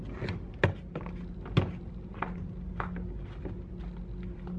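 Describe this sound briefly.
Footsteps in flip-flops on cobblestones: irregular slaps and knocks.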